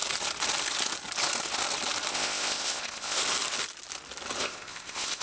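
Thin clear plastic packaging crinkling and rustling continuously as it is handled and unwrapped.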